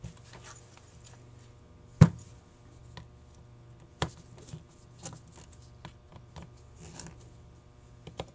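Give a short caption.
Screwdriver and metal parts of a Carter YFA carburetor being handled during reassembly: scattered light clicks and knocks.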